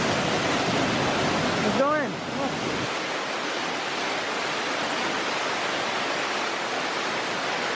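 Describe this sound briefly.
A waterfall pouring steadily over rockwork, a loud, even rush of falling water.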